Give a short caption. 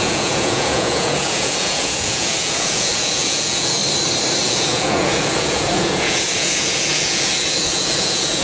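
Steady loud hiss of steam escaping from a 1922 Vulcan 2-4-0 tank steam locomotive, venting low at the front by its cylinders.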